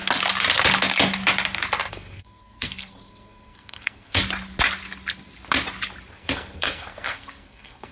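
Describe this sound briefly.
Car tyre rolling over and crushing balloons and plastic toys: a long run of sharp cracks, crunches and pops.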